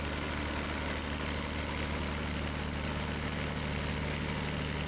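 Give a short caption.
Diesel engine of a Rába Steiger articulated tractor running steadily as it drives over a silage clamp, packing down chopped maize.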